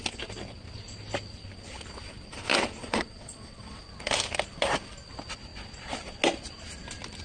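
Old plastic plant pot, already cracked after two years' use, snapping and crackling as its wall is pried away from the root ball by hand: about five sharp cracks spread over several seconds, with faint clicks between.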